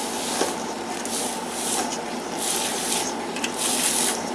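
Silicone spatula smoothing thick chocolate sponge batter in a metal springform pan: soft scraping strokes, roughly one every two-thirds of a second.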